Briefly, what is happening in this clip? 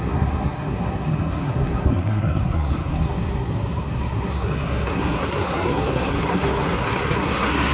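2019 Nova Bus LFS city bus with a Cummins diesel engine approaching and pulling in to a stop, its engine growing louder as it nears.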